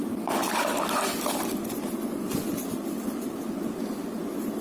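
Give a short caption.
Hands handling unboxing packaging and accessories: a few light clicks.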